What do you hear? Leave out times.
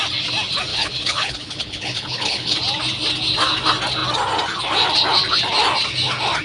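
Egret nestlings begging continuously while being fed: a steady, harsh, high chattering, with a few sharp clicks scattered through.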